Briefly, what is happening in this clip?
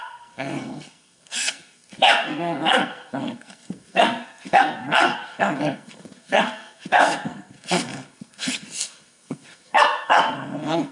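Corgi puppy (Pembroke/Cardigan cross) barking over and over in short, sharp barks mixed with growls.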